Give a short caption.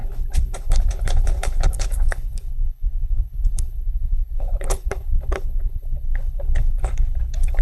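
Rapid light clicks and ticks of a small screwdriver driving a tiny hinge screw into a MacBook Air's metal chassis, with fingers handling the parts.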